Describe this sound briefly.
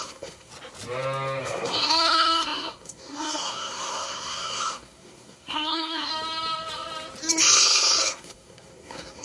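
Zwartbles bottle lambs bleating.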